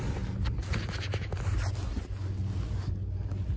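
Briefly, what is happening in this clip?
Ride on a Heron-Poma chairlift: a steady low rumble and hum from the moving lift and wind on the microphone.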